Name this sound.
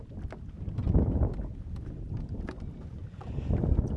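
wind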